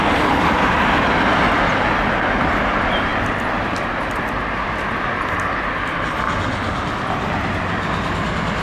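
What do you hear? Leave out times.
Road traffic passing on a town street.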